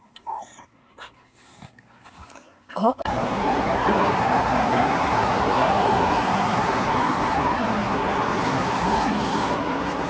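A dog whimpering faintly a few times in short pitch glides. About three seconds in, a loud, steady rushing noise starts and runs on.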